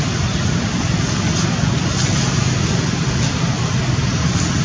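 Steady outdoor background noise, mostly a low rumble with a faint hiss above it, with no distinct events.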